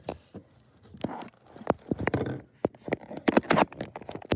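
Handling noise: a run of irregular clicks and knocks as the camera and hard plastic dinosaur figures are moved and bumped.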